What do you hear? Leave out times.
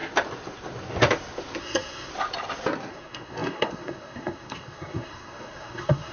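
Combination wrench tightening the nut on a fuse holder stud.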